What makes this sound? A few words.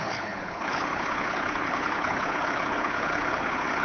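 truck engine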